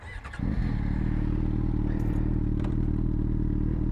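Yamaha motorcycle engine starting about half a second in, then idling steadily.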